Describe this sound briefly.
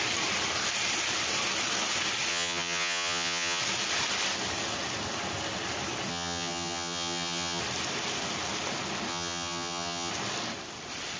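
Onion, tomato and spice masala sizzling in a hot metal wok while a metal spoon stirs it, scraping and now and then clicking against the pan.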